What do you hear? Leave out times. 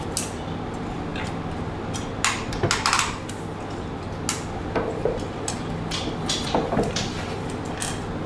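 Small plastic action-figure weapon accessories being handled and set down on a display turntable: scattered light clicks and taps, with a couple of brief rustles.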